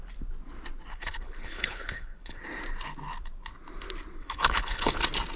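Scattered clicks and scrapes of fishing pliers working a hook free from a tarpon's bony jaw, with the landing net rustling; the clicking gets busier in the last two seconds.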